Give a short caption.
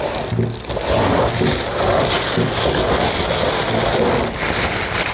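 Cardboard box and plastic wrapping rustling and crinkling as a microphone stand is pulled out of its box, with scattered small clicks.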